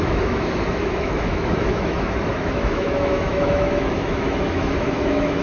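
Steady rumble of an R142A New York subway car riding along the track, heard from inside the car, with faint steady humming tones joining about two and a half seconds in.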